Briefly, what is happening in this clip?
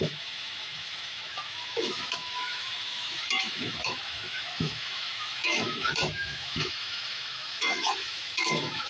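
A spatula stirring chicken, potatoes and jackfruit in a pan.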